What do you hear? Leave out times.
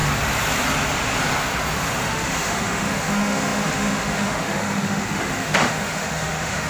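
Komatsu PC78US mini excavator's diesel engine running steadily under hydraulic load as it swings and dumps soil into a dump truck, with a few sharp knocks and clanks of the bucket and falling rubble.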